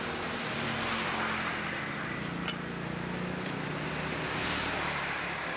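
Road traffic: passing vehicle engines, a steady low hum under a rushing sound that swells about a second in and again near the end. A single sharp click comes about two and a half seconds in.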